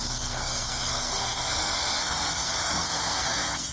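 Garden hose spray nozzle spraying a steady hiss of water onto a dog's wet tail fur. The hiss dips briefly near the end.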